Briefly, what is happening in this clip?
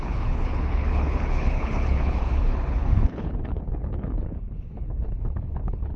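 Road noise from a moving car with wind rumbling on the microphone, a steady low roar.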